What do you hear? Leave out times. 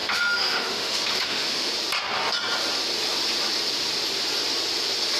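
A long steel rod clanking and knocking irregularly against a crucible of molten aluminium, with many sharp metal strikes over a steady furnace hiss.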